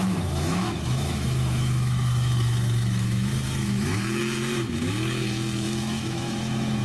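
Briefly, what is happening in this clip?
Mud bog truck's big engine revving hard, its pitch climbing and dropping again and again.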